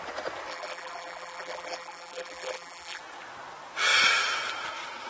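A person's breathy exhale, close to the microphone, starts suddenly about three and a half seconds in and fades over a second or so. Otherwise near silence with a few faint clicks.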